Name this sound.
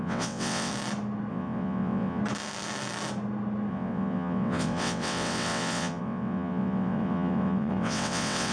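MIG welder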